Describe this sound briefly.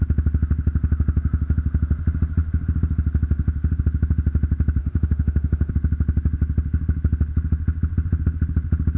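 Motorcycle engine idling steadily after a cold start, with an even putter from an aftermarket NOB1 Neo SS exhaust fitted with a dB booster insert.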